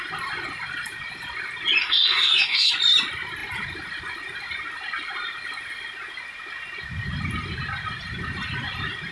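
Heavy rain falling steadily, a constant hiss. About one and a half seconds in, a short run of loud, high-pitched squeals or squawks stands out over it, and later a low rumble joins the rain.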